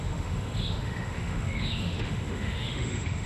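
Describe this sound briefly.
Birds calling outdoors.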